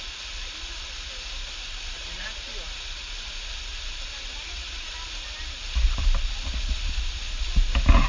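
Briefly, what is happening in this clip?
Small waterfall splashing into a rock pool, a steady hiss of falling water.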